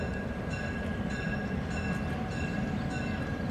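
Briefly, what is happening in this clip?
EMD GP7 diesel locomotive with its 16-cylinder two-stroke engine running as it approaches at low speed with a passenger train.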